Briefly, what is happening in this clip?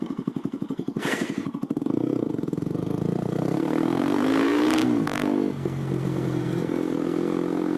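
Bajaj Pulsar NS200's single-cylinder engine running through a replica Akrapovic silencer, with the stock underbelly muffler removed.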